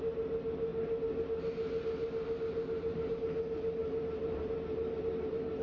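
Class 455 electric multiple unit standing still, heard from inside the carriage: a steady whine at one constant pitch over a low hum and hiss, with no wheel or track noise.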